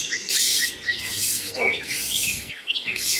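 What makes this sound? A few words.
trowel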